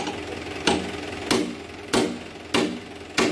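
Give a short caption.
Electric arc welding on a steel tractor cage wheel: a steady crackling hiss over a low electrical hum.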